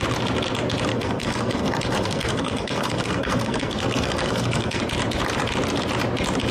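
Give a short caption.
Fast, continuous typing on a Das Keyboard Model S Professional mechanical keyboard, its key switches giving a tactile click, with a couple of brief pauses in the later part.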